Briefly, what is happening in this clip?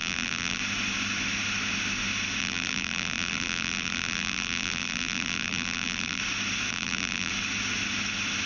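Light propeller aircraft's engine and propeller droning steadily in flight, holding one even pitch with no change in power.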